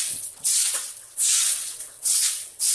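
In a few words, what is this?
broom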